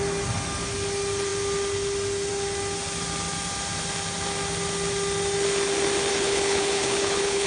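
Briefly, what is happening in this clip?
CNC router spindle on a rotary die-board cutting machine running with a steady high whine while its bit cuts into a curved plywood die board.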